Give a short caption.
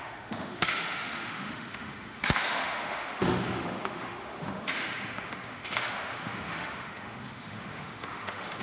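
Ice-rink practice sounds: hockey skate blades scraping and carving on the ice.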